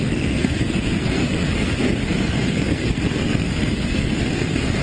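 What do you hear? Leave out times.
Motorcycle cruising at a steady speed: a constant low rumble of wind on the microphone mixed with engine and road noise, with no change in pitch or level.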